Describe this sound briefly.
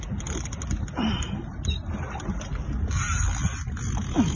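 Wind buffeting the microphone on a small boat, with faint creaks and clicks from a fishing rod and reel being pumped and cranked under the heavy load of a hooked hammerhead shark.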